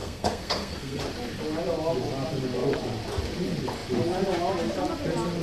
11.03.2009 21:30 alteingesessene chinesische garküche in der maastrichter str., köln / old-established chinese food store